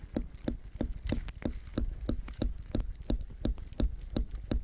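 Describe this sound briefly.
Hammer driving a nail into a tree trunk.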